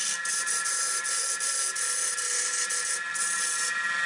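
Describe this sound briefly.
Wood lathe running while a gouge cuts into a spinning wood blank: a steady hiss of tool on wood and flying shavings over the even hum of the lathe.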